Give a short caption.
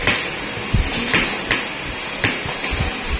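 A few scattered light clicks and knocks over a faint steady background noise.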